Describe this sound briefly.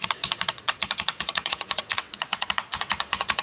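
Royal Kludge RK84 75% mechanical keyboard with red linear switches, typed on fast across the standard letter keys.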